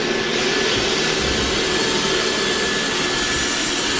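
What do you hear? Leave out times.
Xiaomi Robot Vacuum X10+ robot vacuum running on a wooden floor: a steady motor hiss with a thin whine on top.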